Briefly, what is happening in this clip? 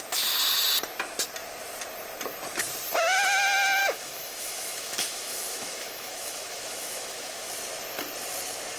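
Electric hand drill in two short runs.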